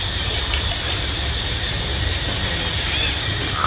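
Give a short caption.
Outdoor ambience: a steady low rumble under a steady high drone.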